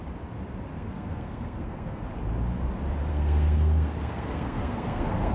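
Deep rumble of a passing vehicle building up, loudest about three and a half seconds in, with a hiss rising alongside it and swelling again near the end.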